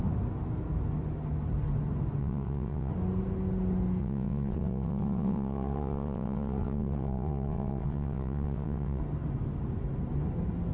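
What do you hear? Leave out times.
Mercedes-AMG A35's turbocharged 2.0-litre four-cylinder engine heard from inside the cabin, its revs rising and falling with gear changes at road speed.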